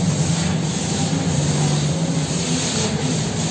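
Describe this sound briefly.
Cloth duster being rubbed across a chalkboard in repeated wiping strokes, over a steady low hum.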